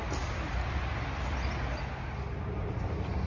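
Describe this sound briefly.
Outdoor city ambience: a steady low rumble.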